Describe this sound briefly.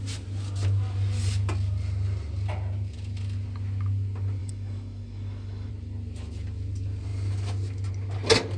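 Traction elevator car riding.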